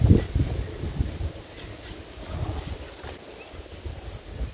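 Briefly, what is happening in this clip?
Wind buffeting an outdoor microphone.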